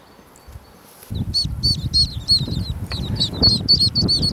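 Mallard ducklings peeping: many quick, high calls in a row, starting about a second in, over a low rumbling noise.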